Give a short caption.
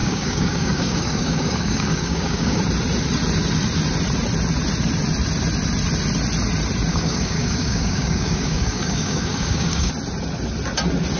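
Chicken skewers sizzling over the lit burners of a gas grill, a steady hiss.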